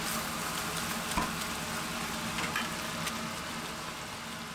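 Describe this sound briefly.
A machine running steadily with an even hum and hiss.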